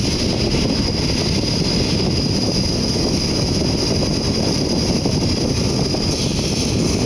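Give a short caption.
Z 20900 double-deck electric train running at speed, heard from inside the carriage: a steady loud rumble of wheels and running gear.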